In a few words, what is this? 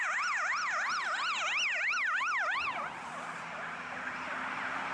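police siren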